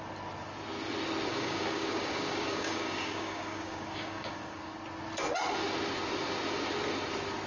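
Steady electrical hum of a rotary phase converter, with a louder whirring noise coming in about a second in. Two sharp metallic clanks follow in quick succession just past the middle.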